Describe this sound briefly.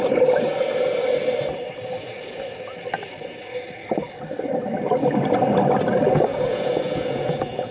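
A scuba diver breathing through a regulator underwater.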